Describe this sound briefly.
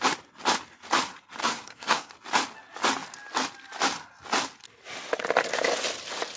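Crisp banana chips being tossed by hand in a steel bowl lined with banana leaf.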